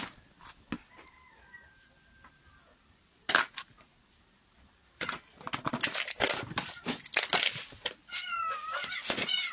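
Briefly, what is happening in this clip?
Irregular clicks and clatter of metal parts from a disassembled electric planer being handled and set down on a worktable.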